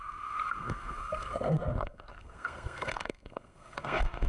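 Water heard through a waterproof camera's microphone underwater: a steady muffled hum, then splashing and sloshing as the camera comes up through the lake surface about one and a half seconds in, with more splashes a little past three seconds and near the end.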